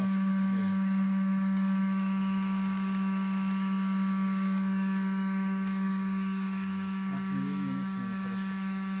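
Electric cream separator running while it separates milk, making a loud, steady motor hum that does not change in pitch.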